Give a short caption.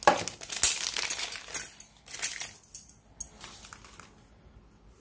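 Rustling and light clicks of hands handling silver jewellery.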